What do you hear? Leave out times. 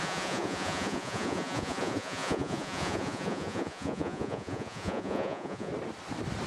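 Strong storm wind gusting past and buffeting the microphone: a continuous rushing noise that swells and dips with the gusts.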